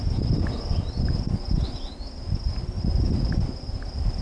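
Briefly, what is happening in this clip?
Crickets singing in one steady high trill, over a low, uneven rumble.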